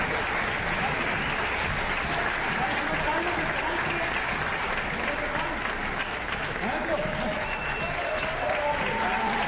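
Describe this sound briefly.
Concert-hall audience applauding steadily after the orchestra finishes a piece: a dense, even clapping that holds at the same level throughout.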